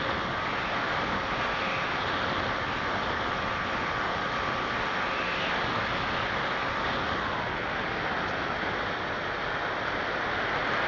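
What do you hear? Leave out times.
Electric motor and propeller of a Bixler RC plane running steadily, heard from the onboard camera under loud wind rush.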